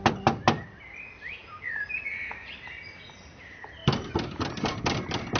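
Hand knocking on a sheet-metal door: a quick run of four raps, then after a pause of about three seconds a longer run of raps. Birds chirp in the pause.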